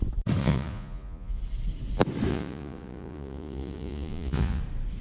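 Consumer fireworks bursting in the sky with several sharp bangs, the loudest about two seconds in.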